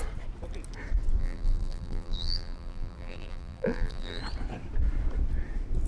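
A dog whimpering now and then, with two short high-pitched squeaks about two seconds apart.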